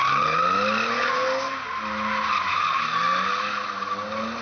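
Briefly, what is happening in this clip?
BMW 328i straight-six revving up and down while the car spins donuts, the rear tyres squealing and skidding as they burn out.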